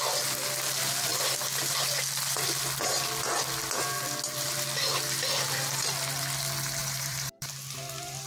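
Diced potatoes, onions and green chillies sizzling in hot oil in a steel kadai, with a metal slotted spatula scraping and clinking against the pan every second or so as they are stirred.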